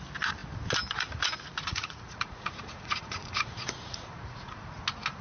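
Light plastic-and-metal clicks and rattles of a removed truck door handle assembly being handled, with a few sharper clicks in the first second and a half, then sparser ones.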